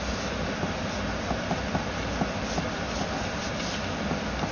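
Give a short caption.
Mechanical pencil scratching across drawing paper in spells of quick strokes, with a few light ticks, over a steady low room hum.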